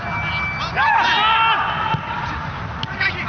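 Footballers' shouts and calls across the pitch, loudest about a second in, over a steady low rumble of stadium ambience.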